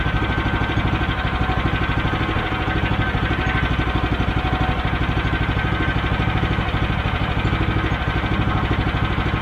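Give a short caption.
Gas engine of a Woodland Mills 122 portable bandsaw mill idling steadily while it warms up just after starting.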